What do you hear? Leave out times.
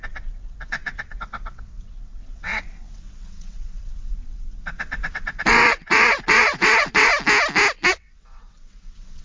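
Mallard duck call blown to work passing ducks.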